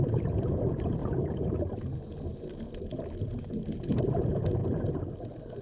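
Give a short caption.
Muffled underwater water noise picked up by a camera below the surface: a low, churning rumble with faint scattered clicks.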